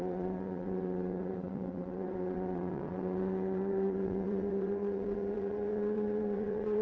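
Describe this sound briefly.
Honda CBR600RR inline-four engine through an aftermarket Leo Vince exhaust, heard on board while riding at steady revs.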